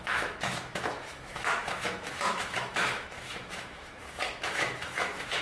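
A deck of tarot cards shuffled by hand: an uneven run of soft clicks and slaps as cards slide off and drop onto the deck, with a few louder snaps.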